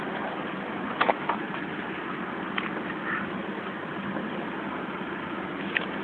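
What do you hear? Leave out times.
Steady road and engine noise heard inside a moving car.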